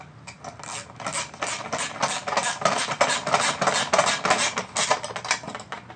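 Socket ratchet with a 10 mm socket clicking rapidly as it runs a nylon lock nut down a license plate screw.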